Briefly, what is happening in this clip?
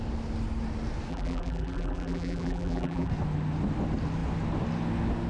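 Wind buffeting the microphone of a camera on a moving bicycle: a steady, loud rushing rumble.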